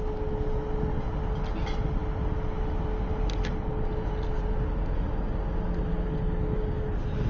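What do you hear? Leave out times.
Electric scooter riding at a steady speed: a steady high motor whine over a low rumble of wind and road noise.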